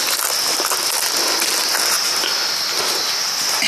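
A steady high buzz runs under scattered light clicks and taps, with one louder knock near the end.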